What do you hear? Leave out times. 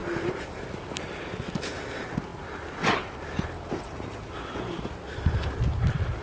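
Footsteps and the dog's movement in snow while walking on a leash, with scattered knocks and handling noise, and faint voices in the background.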